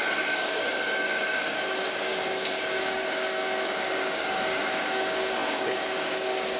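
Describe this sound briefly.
Jenn Wei JW-21M CNC lathe machining a spinning part under flood coolant: the machine runs steadily with a few held tones over the hiss of coolant splashing on the work and chips.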